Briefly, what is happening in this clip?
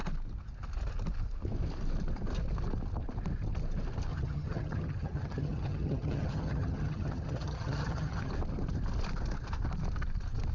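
Mountain bike clattering and rattling over rocky singletrack at speed: tyres knocking on stones and the bike rattling, with wind rushing over the camera microphone.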